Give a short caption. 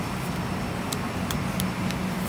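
Steady cabin air-conditioning noise inside a parked Airbus A320 during boarding: an even hiss over a low hum.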